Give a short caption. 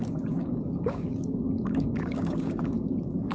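Kayak paddle strokes.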